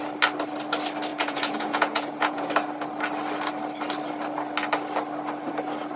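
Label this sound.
puzzle pieces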